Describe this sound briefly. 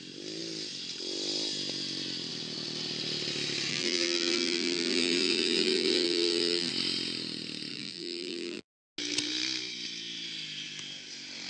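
Dirt bike engines revving up and down while riding, the pitch climbing and falling again and again with the throttle.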